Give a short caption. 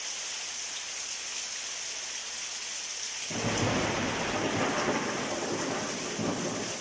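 Steady hiss of heavy rain.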